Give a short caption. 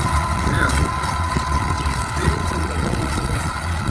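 Farm tractor engine running steadily under load as it drives a rotavator tilling the soil.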